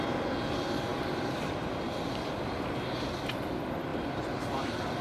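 Steady jet aircraft noise, an even rush with a faint high whine held over it.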